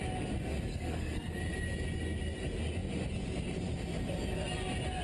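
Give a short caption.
Motorboat engine running steadily at slow cruising speed, a constant low drone.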